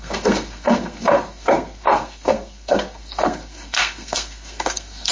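A steady series of about a dozen knocks on wood, roughly two and a half a second, starting a little under half a second in.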